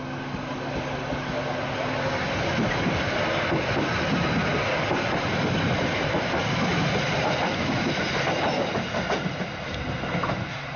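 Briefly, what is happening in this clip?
Merseyrail Stadler Class 777 electric multiple units running past at close range: wheels clattering over the rail joints, a steady low hum from the train at times, and the noise building as each train nears.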